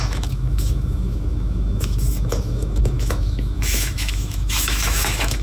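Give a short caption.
Light rustling of paper and foil sticker sheets, with a few small clicks and taps from tweezers placing stickers on a journal page.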